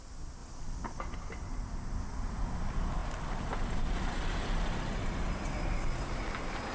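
Street traffic: a car driving past, its engine and tyre noise growing louder about two and a half seconds in over a steady low rumble.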